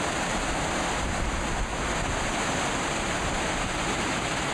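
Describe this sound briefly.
Fast-flowing river rushing over rocky rapids and weirs: a steady, loud wash of white water.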